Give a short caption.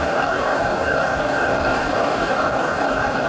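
Car engine idling: a steady, unchanging hum.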